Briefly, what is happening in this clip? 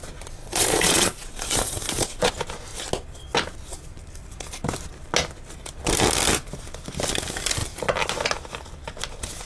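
Tarot deck being shuffled by hand: a quick patter of cards slipping and clicking against one another, with five longer, louder runs of card noise spread through it.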